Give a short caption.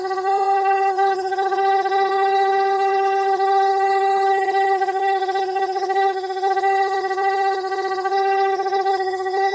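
DS 977 siren sounding the Czech monthly test signal: one continuous, unwavering tone at a fixed pitch, loud and constant throughout.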